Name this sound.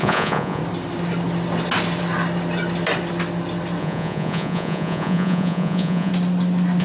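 boat engine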